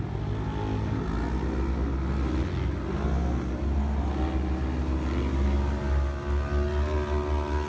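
Engines of several UTV side-by-side racers running hard together. Their pitches rise and fall as they accelerate and back off.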